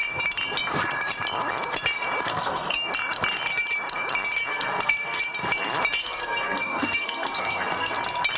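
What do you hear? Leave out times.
Recyclable waste such as cans and packaging played as instruments: a dense, continuous clinking and rattling, with steady ringing tones held under it.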